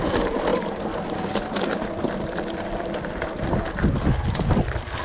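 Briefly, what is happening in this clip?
Wind rushing over the microphone while riding an electric motorbike along a rough trail, with a steady rush of riding noise and many small crunches and knocks.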